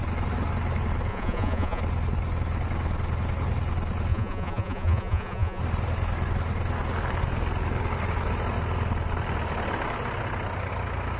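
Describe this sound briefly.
Cessna 150's Continental O-200 four-cylinder engine running at low taxi power, a steady low drone.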